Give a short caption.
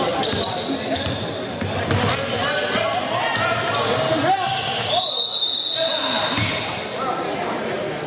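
Basketball game in an echoing gym: a ball bouncing on the hardwood court and indistinct shouting from players, coaches and spectators.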